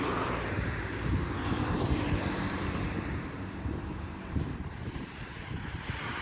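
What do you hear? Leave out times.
Street traffic: cars passing by one after another, the sound swelling and fading with each pass.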